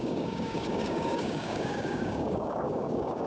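Brushless electric motor of a radio-controlled speedboat whining at speed, a thin high tone that climbs higher about halfway through, heard faintly over a loud, steady rush of noise.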